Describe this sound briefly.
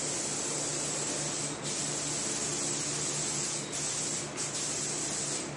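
Gravity-feed paint spray gun laying on base coat.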